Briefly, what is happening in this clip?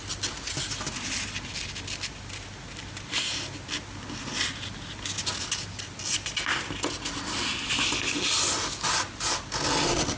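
A sheet of paper being folded by hand into a paper airplane: faint, intermittent rustling and crinkling as the flaps are folded and the creases pressed flat.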